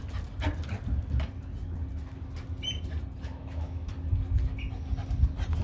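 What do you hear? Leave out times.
Dogs at play: scuffling and light knocks.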